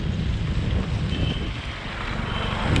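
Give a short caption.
Wind rushing over the microphone of a handlebar-mounted action camera, with tyre rumble from a mountain bike riding fast on a road and passing traffic. A vehicle horn gives short beeps.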